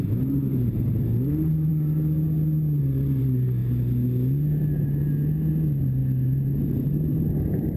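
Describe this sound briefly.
Vintage stand-up jet ski's two-stroke engine running under way, with water rushing past.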